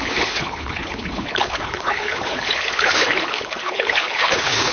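Water flowing steadily, with the faint voices of people in the background.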